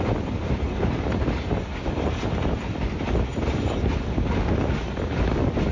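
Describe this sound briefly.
Passenger train in motion, heard from one of its coaches: the steady running noise of steel wheels on the rails.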